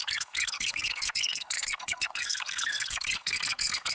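Fast-forwarded speech from a recording, pitched up into rapid, high, squeaky chatter.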